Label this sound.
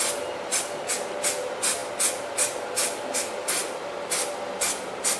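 aerosol spray can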